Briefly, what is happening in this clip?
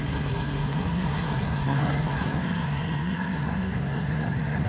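JCB 3DX backhoe loader's diesel engine running steadily as it works.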